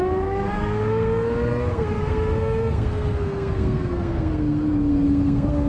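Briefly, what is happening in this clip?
Onboard sound of an F2 racing sidecar's engine at race pace. The revs climb and fall through the gears.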